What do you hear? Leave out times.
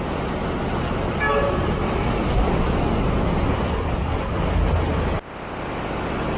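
Heavy road traffic of container trucks and motorbikes passing under an elevated toll road, a steady low rumble of engines and tyres.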